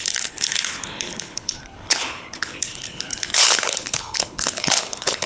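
Crinkling and rustling of a Magic: The Gathering booster pack's foil wrapper and cards being handled: a run of small crackles and clicks, with a louder rustle about three seconds in.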